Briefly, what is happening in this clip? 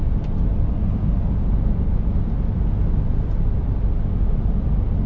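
Scania S460 truck's 13-litre inline-six diesel running under way, heard inside the cab over steady road and tyre noise.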